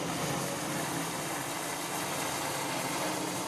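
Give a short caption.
Caterpillar 330F tracked excavator's diesel engine working under load, its pitch shifting up and down with the hydraulics, while its grapple tears out a thuja hedge, breaking branches and wood.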